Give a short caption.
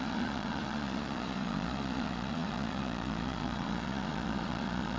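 JCB backhoe loader's diesel engine running steadily under working load, a constant hum whose pitch steps slightly up and down a few times.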